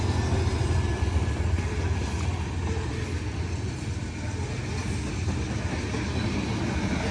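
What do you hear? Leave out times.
Freight train passing close by.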